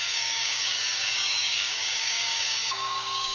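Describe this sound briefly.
Angle grinder grinding metal, a steady rasp under a thin motor whine.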